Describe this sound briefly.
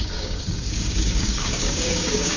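Flour-dusted fish frying in hot oil in a covered pan, a steady sizzle.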